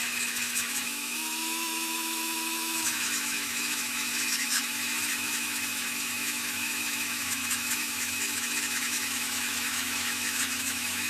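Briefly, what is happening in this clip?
Handheld rotary tool running a small polishing wheel against a bare zinc diecast car body, buffing the metal: a steady motor whine with a hiss of the wheel on the metal. The pitch shifts briefly a few times as the load changes.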